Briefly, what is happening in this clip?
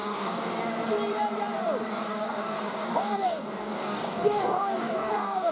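A pack of Rotax Max 125 karts, single-cylinder two-stroke engines, racing past together. Many engines overlap, each one's pitch rising and falling as the karts ease off and accelerate through the corners.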